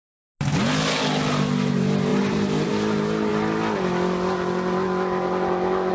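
Drag-racing cars running at full throttle down the strip. The engine note is loud and steady, steps down in pitch once about three seconds in, and falls off in level near the end.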